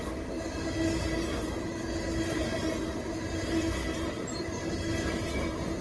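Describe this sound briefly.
Coal hopper cars of a freight train rolling past at close range: a steady rumble of steel wheels on rail, with a faint high wheel squeal.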